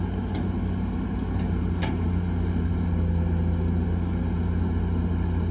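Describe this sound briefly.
Diesel engines of an excavator and dump trucks running steadily, with a few sharp knocks.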